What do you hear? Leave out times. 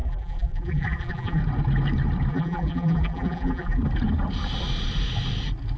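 Scuba diver breathing through a regulator underwater.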